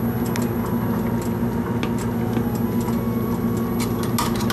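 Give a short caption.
Clinks of a steel pot and utensils over a steady hum.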